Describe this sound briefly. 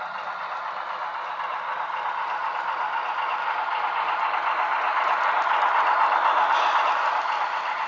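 N scale model train, an Alco PA diesel pulling hopper cars, running on the track with a steady rattling clatter of wheels and cars.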